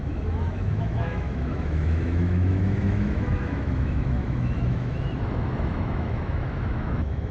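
Street traffic: a motor vehicle's engine passing close by, loudest about two and a half seconds in, over a steady low rumble of traffic, with faint voices of passers-by.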